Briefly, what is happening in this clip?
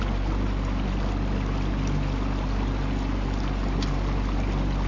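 A small boat's engine running steadily under way.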